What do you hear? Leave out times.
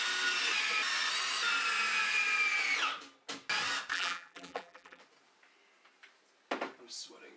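Orange cordless power drill run against the wall.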